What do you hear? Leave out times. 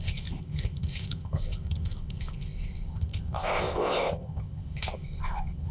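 Close-miked chewing and wet mouth clicks of a person eating rice and vegetables by hand.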